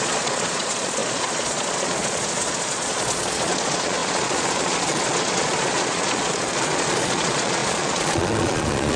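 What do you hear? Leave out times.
Heavy downpour: steady, dense rain hiss throughout.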